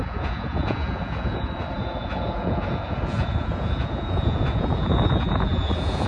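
Diesel locomotive of a Trinity Railway Express commuter train passing with its bilevel coaches: a steady engine drone and wheel rumble that grows louder about four and a half seconds in, with a thin high tone over it.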